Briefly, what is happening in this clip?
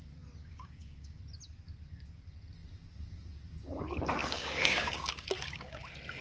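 Muffled underwater sound picked up by a phone held under the water of an inflatable pool: a low, steady rumble with faint clicks.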